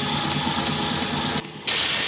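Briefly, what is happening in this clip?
Inverter-driven belt grinder running steadily.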